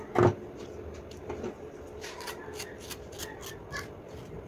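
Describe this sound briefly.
Kitchen scissors snipping through fresh banana leaf, many short crisp snips with leaf rustling as the leaf is trimmed into a round.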